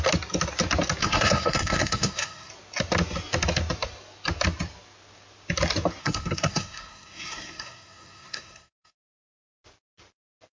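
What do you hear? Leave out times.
Fast typing on a computer keyboard.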